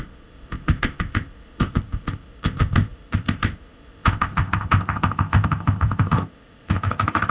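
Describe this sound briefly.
Typing on a modded FL-Esports MK870 tenkeyless mechanical keyboard with Aquaking V3 switches and Keysterine keycaps.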